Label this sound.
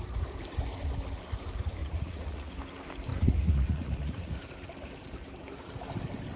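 stream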